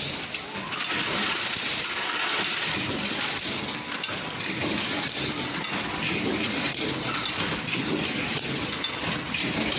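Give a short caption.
Automatic hot forging line for nuts running: a dense, continuous clatter of metal clinks and knocks from steel bar stock and machinery, with no steady rhythm.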